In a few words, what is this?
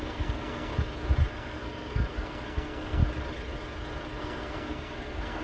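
bus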